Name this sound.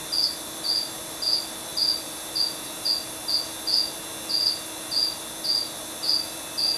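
cricket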